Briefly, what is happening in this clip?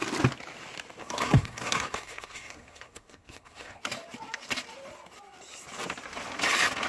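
Thin kite-paper sheets rustling and crinkling as they are lifted and turned over by hand.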